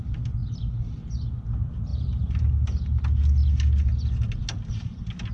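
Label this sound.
headlight assembly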